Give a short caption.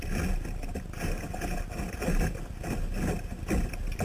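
Water rushing and slapping against a Sunfish sailboat's hull under sail, with irregular knocks and splashes and a low rumble, picked up close by a camera mounted on the boat.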